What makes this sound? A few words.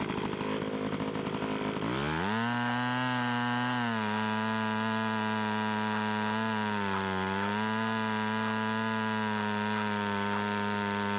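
scooter engine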